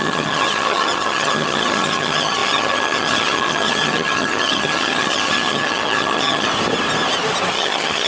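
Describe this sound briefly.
Small motorboat's engine running.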